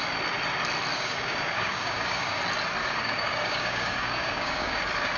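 Steel knife blade held against a spinning pedal-driven grinding wheel, giving a steady grinding hiss as the edge is sharpened and polished.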